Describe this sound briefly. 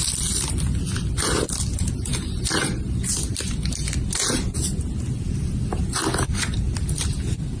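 Slime being pressed, stretched and folded by hand. It gives irregular crackles, pops and sharp clicks over a steady low rumble.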